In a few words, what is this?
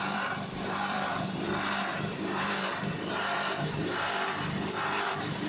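grain mill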